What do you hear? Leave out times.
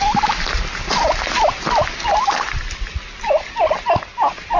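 Wild turkeys calling.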